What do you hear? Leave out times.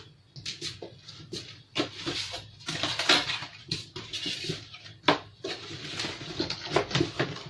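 Cardboard boxes and packing inserts handled and put back into a printer's carton: a run of irregular knocks, taps and rustles.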